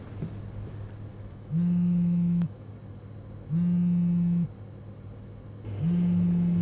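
Mobile phone on vibrate buzzing with an incoming call: three low buzzes, each about a second long, about two seconds apart, over a faint steady hum.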